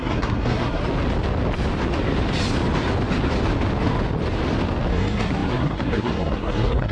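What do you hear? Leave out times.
Passenger train running at speed, heard from inside a coach with a window open: a steady rumble of wheels on rail mixed with rushing wind.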